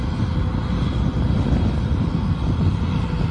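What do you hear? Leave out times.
Kubota M6040SU tractor's diesel engine running steadily under load while pulling a disc plough through a muddy paddy field: a continuous low rumble.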